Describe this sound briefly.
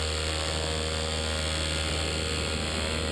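120cc paramotor engine running steadily at constant throttle in flight, a continuous drone with a steady low hum.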